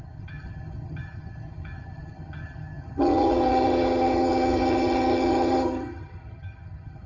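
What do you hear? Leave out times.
Norfolk Southern diesel freight locomotive's multi-chime air horn sounding two long blasts.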